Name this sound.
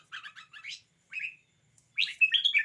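bulbul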